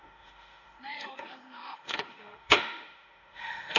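A softer knock followed by two sharp, loud cracks, the first with a short ringing tail: fasteners being driven into the wooden deck framing.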